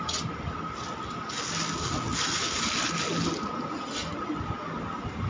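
Coriander seeds sprinkled by hand onto loose potting soil: a light rustling patter lasting about two seconds, starting a little under one and a half seconds in.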